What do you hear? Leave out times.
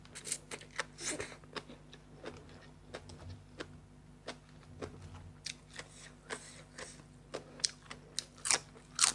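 Close-miked eating of papaya salad and raw vegetables.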